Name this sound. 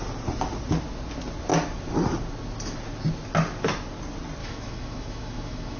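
multimeter beeper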